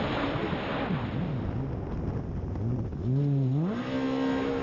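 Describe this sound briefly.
Racing jet ski's engine at full race pace, its pitch rising and falling repeatedly with the throttle, over a rush of wind and water spray.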